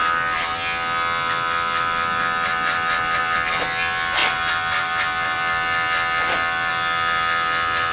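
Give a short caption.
Electric hair clipper running steadily with a faint, even buzz as it cuts a fade, with a few light ticks from the blade and comb against the hair.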